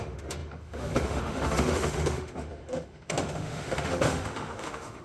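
A shed door being unlatched and pulled open by the handle at its bottom edge: a sharp clack of the latch, then a long, loud rattling rumble as the door moves, with a brief break about three seconds in.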